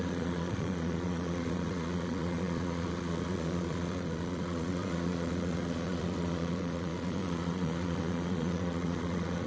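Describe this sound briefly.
Heavy engine running steadily: a deep rumble with a constant hum on top.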